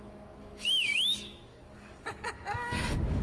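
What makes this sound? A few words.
whistle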